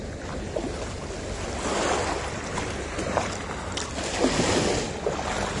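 Sea waves washing on a shore with wind buffeting the microphone, swelling louder twice.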